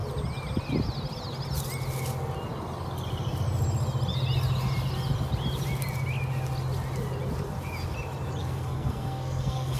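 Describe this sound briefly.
Small birds chirping on and off in the background, short quick chirps, over a steady low hum.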